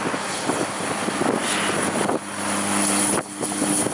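Cessna Caravan's single turboprop engine and propeller running at power as the aircraft rolls along the runway. The sound changes abruptly about halfway through and again near the end, where clips are spliced together.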